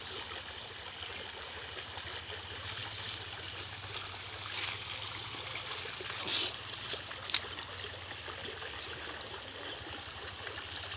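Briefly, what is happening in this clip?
Water trickling steadily in a small creek.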